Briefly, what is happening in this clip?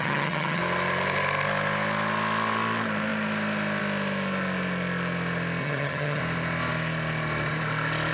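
Engine of a track-day race vehicle heard onboard at speed.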